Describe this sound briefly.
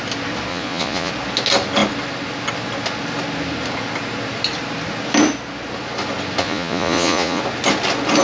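Scattered light clinks and knocks of metal automatic-transmission parts being handled and set down.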